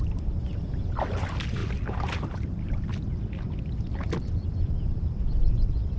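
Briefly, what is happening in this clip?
Water splashing and sloshing as a carp is handled in a landing net in shallow lake water.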